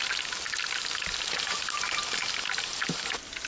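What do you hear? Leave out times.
Whole sea fish frying in hot oil.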